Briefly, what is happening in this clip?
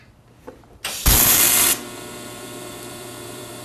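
TIG (gas tungsten arc) welder striking an arc to tack the corner of thin square steel tubing, set at about 90 amps.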